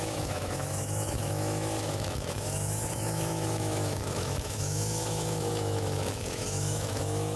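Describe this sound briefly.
Backpack brush cutter's small petrol engine running at high speed while its blade cuts standing crop and grass.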